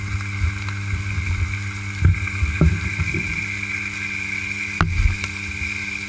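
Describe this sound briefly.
Bacon strips sizzling in a hot frying pan, heard close up, over a steady low hum. Scattered short knocks as more strips are laid in and the tongs touch the pan.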